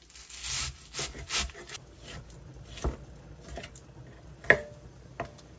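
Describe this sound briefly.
Kitchen knife chopping shrimp and squid on a wooden cutting board.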